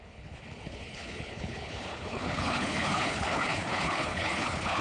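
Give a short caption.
Passenger train passing a level crossing at speed.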